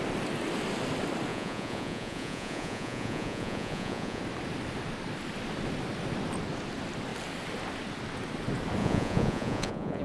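Steady outdoor wind noise buffeting the microphone, mixed with the wash of surf. It swells louder in a gust near the end and then cuts off abruptly with a click.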